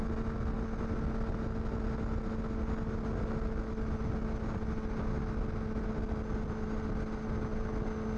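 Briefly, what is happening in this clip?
Honda CBR600RR's inline-four engine cruising at a steady speed, its hum holding nearly one pitch throughout, under a heavy rush of wind noise.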